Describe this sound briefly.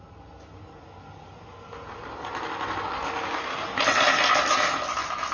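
Marbles clicking and clacking in a quick series as they are dropped onto and run along a plastic marble-run track.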